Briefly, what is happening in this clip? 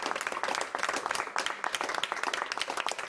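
Audience applauding, many hands clapping together steadily.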